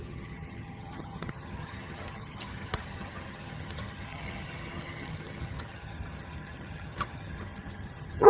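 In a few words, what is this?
dog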